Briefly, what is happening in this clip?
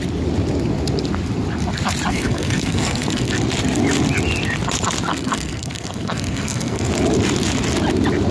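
Ducks quacking now and then, over scattered clicks and rustling.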